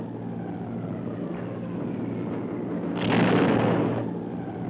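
Piston-engined bomber engines droning steadily while bombs drop. Several thin whistling tones glide downward, and a burst of rushing noise lasting about a second comes about three and a half seconds in.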